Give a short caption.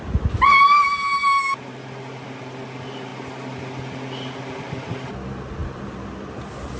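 Paper packaging rustling and crinkling as a box is torn open.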